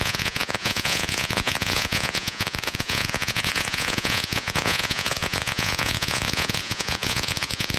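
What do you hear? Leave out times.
A 16,000-firecracker bandolier burning through, its firecrackers going off in a dense, unbroken rapid crackle.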